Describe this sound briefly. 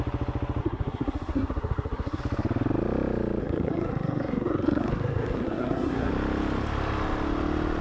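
Adventure motorcycle engine running steadily while riding a dirt track, with the tyres crunching over dirt and gravel.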